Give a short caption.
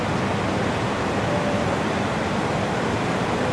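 Steady, even rushing noise of ocean surf and wind, with no distinct wave crashes standing out.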